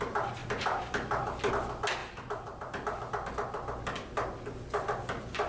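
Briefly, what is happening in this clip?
Papers and small objects being handled: irregular rustling and light knocks, over a steady low electrical hum.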